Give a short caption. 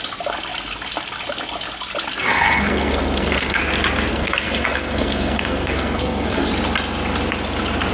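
Light clicks and knocks of metal engine parts being handled, ending with a rocker cover being lifted off a Jaguar twin-cam straight-six head. Under them runs a steady hiss.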